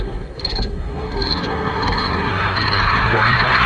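An insect in the grass chirping in short trills about every three quarters of a second, while a motorcycle engine hums in the distance and grows steadily louder as it approaches.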